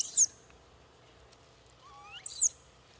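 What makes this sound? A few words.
animal call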